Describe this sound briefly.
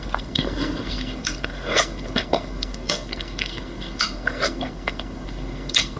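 Close-miked ASMR eating sounds: a banana ice-cream bar being bitten off its wooden stick and chewed, with irregular sharp wet mouth clicks and smacks.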